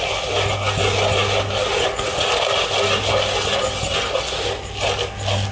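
Fingers mixing a gritty chilli powder, salt and garlic paste marinade in a stainless steel bowl: faint, continuous rubbing and scraping against the metal, with one louder scrape about two and a half seconds in.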